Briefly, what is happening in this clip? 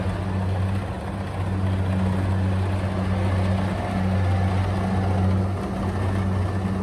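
Kubota DC70 rice combine harvester running steadily under load as it cuts and threshes rice. Its diesel engine gives a loud, even low hum with machine noise from the header and threshing drum above it.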